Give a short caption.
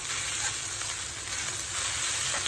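Kimchi fried rice with diced Spam sizzling in a nonstick frying pan while a spatula stirs and turns it, with a few sharp taps of the spatula against the pan.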